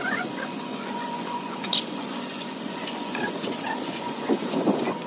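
Light clinks and knocks of stone cladding slabs being handled and set against a brick gate pillar, a few scattered taps with a small cluster of knocks near the end.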